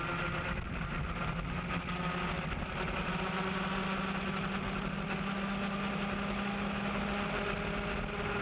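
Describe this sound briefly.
The two-stroke engine of a Raket-class racing kart, heard onboard while racing at speed.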